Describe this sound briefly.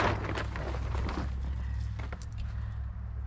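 Scattered rustling, scuffing and clicks from handling a black plastic tarp RV skirt and stepping on gravel, over a steady low hum.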